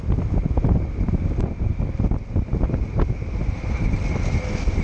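Wind buffeting the microphone of a moving camera riding along with a bicycle, a dense irregular rumble with road noise underneath. A thin steady high whine runs through it.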